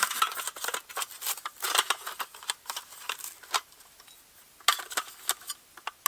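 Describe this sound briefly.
Aluminium slats and support rods of a GSI Outdoors folding camp table clinking and scraping as the table is taken apart and the slats folded up: many light, irregular metal clicks and rubs.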